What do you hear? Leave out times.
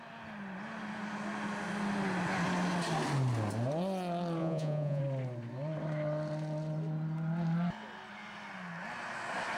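Small hatchback rally car's engine at speed, getting louder as it approaches and passes close.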